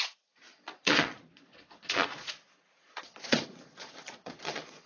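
A cordless drill/driver stops right at the start, its whine falling as it spins down. Then come a series of sharp knocks, bangs and scrapes as a wooden overhead shelf is worked loose from the bus wall.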